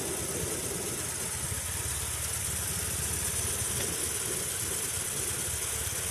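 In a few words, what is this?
motorcycle engine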